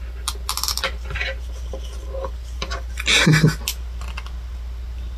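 Small plastic clicks of an action figure being handled as its head is pulled off and swapped, with a quick run of clicks about half a second in and scattered single clicks after. A louder brief sound comes a little past halfway.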